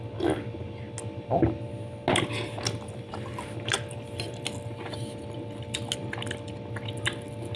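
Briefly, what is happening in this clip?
A person eating rice and chicken with a spoon: irregular short clicks and scrapes of the spoon against the plate mixed with chewing.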